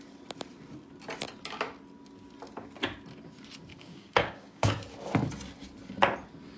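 Hand-handled lift-out O scale model railroad bridge, an MTH 30-inch truss bridge with track screwed on, clicking, knocking and rattling as it is lifted out of the layout gap. It makes about a dozen sharp knocks and clicks, the loudest coming in a cluster between about four and six seconds in.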